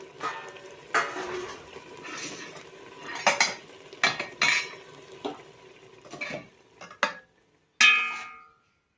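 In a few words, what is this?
mortar and pestle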